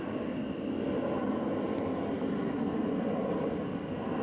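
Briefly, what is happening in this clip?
Airplane passing overhead: a steady, distant engine rumble that swells and eases. Insects keep up a steady high trill behind it.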